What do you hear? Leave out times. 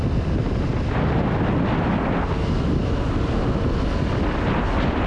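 Steady, loud wind noise buffeting the microphone of a camera on a motorcycle cruising at road speed, with the bike's running noise mixed in underneath.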